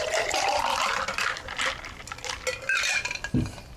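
A cocktail poured from a metal cocktail shaker into a tall glass over ice: splashing liquid and clinking ice, the pour rising in pitch as the glass fills. Near the end there is a knock as the shaker is set down on the table.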